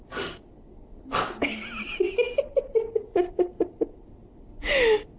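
A young girl's high squeal followed by a quick run of short giggles, about five a second, with breathy sounds near the start and the end.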